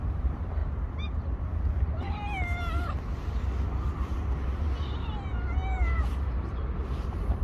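Stray cat meowing about four times, bending calls with one longer one about two and a half seconds in, begging for food while hungry, over a steady low rumble.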